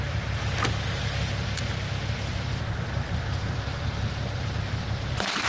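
A single .22 LR shot from a single-shot 12-gauge shotgun fitted with an 8-inch rifled .22 LR adapter: one sharp crack about five seconds in, with a brief echoing tail. Two light clicks come before it, about a half and one and a half seconds in.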